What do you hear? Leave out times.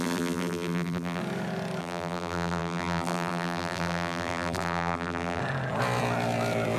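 Several racing motorcycle engines running at high revs together, their pitch climbing and dropping again and again as the bikes accelerate, shift gear and pass by.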